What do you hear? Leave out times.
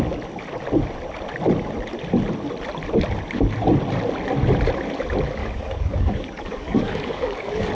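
Paddles stroking the water and water splashing and sloshing along the hull of a large multi-paddler canoe, heard from close to the waterline.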